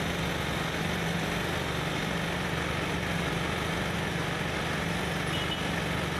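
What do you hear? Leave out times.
A machine running steadily.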